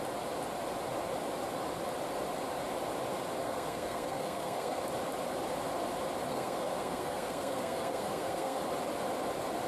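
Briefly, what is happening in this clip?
Ex-Tokyu 7000-series stainless-steel electric train approaching slowly, its running noise growing gradually louder over a steady hiss.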